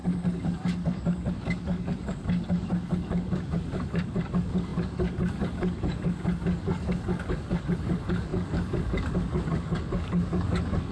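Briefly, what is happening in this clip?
Baldwin 4-6-0T narrow gauge steam tank locomotive working a rake of empty carriages, its exhaust beating in a steady rhythm.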